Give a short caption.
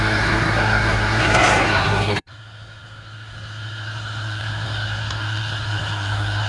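Force Balwan 500 tractor's 2596 cc four-cylinder direct-injection diesel engine running steadily while working a rotavator.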